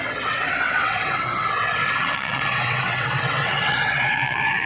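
Mahindra 475 tractor's diesel engine running steadily under load while pulling a rotavator through the soil. It grows a little louder about four seconds in as the tractor comes closer.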